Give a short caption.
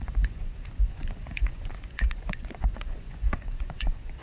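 Raindrops ticking irregularly on the camera housing of a small sailboat under sail, over a low rumble of wind and water.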